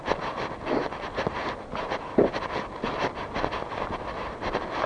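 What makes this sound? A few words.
footsteps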